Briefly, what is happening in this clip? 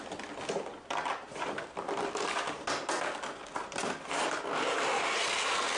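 Packaging being handled: scattered clicks and scrapes as a cardboard box is cut and its flap opened.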